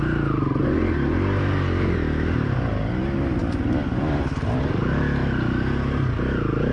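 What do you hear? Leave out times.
Enduro dirt bike engine revving up and down without pause as the throttle is worked on a hill climb, with occasional clatter.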